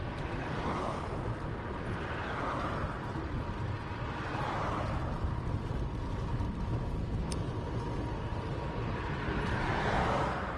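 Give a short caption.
Wind rumbling on the microphone of a camera riding along on a bicycle, with road noise.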